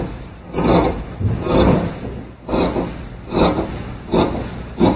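Fabric shears cutting through denim and lining, about six snips a little under a second apart, trimming a seam allowance to about a quarter inch.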